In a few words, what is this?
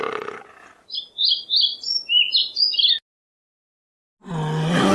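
animal calls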